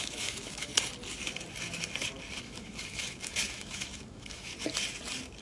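Shredded paper crinkling and rustling in irregular crackles as it is handled by hand and pushed into a cardboard paper towel tube.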